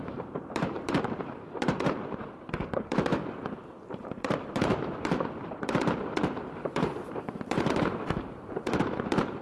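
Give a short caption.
Aerial firework shells bursting in quick succession, a steady barrage of sharp booms and crackles.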